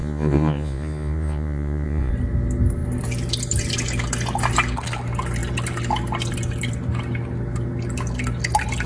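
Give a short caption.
Chicken stock pouring from a carton into a glass measuring cup, with splashing and dripping over a steady low hum.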